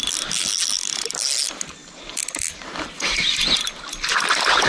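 Water splashing and a stream running, uneven and patchy, with a short gap and scattered clicks and knocks.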